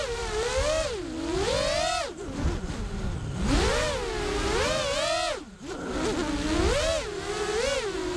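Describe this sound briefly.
Brushless motors of a Dronewolf Pup FPV quadcopter whining in flight, the pitch rising and falling constantly with the throttle.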